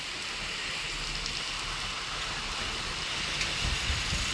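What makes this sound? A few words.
rain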